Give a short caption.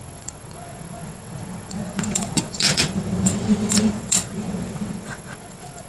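Small screwdriver clicking and scraping against the screw terminals of a W1209 thermostat board, with light handling rustles.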